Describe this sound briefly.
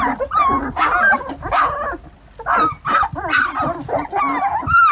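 A litter of 16-day-old Dalmatian puppies whining and squeaking, many short high calls overlapping almost without a break.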